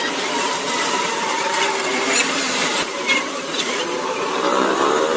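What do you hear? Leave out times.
A motor vehicle engine passing by.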